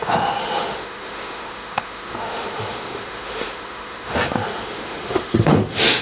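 Handling sounds of a steel gear shaft being worked on a steel bench while oil clay is pressed onto its teeth: fabric rubbing close to the microphone, light scrapes and taps, and one sharp metal knock near the end, the loudest sound.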